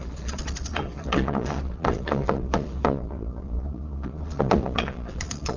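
Torque wrench ratchet head clicking and metal tool clinking as the wrench is seated on the retainer nut tool and worked on the shaft. The clicks come in two bunches with a pause of about a second and a half between them.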